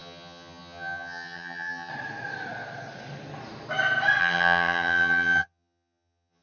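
A rooster crowing twice: a fainter crow, then a louder one that cuts off suddenly.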